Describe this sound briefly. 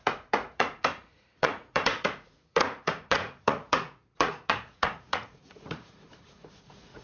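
Claw hammers tapping floating tenons and a red oak face strip into place along a plywood edge.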